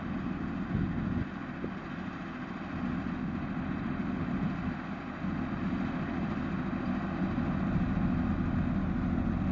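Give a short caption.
Heavy diesel engines of a motor grader and a road roller running steadily at work, a loud continuous rumble with no letup.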